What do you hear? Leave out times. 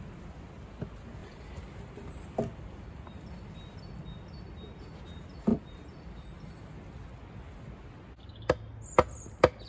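Sharp knocks of repeated tool strikes. There are a few single knocks.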